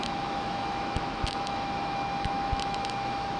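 Steady hum and hiss of electric commuter trains standing at the platform, their air conditioning and auxiliary equipment running. A steady high tone sounds throughout, with a few light clicks.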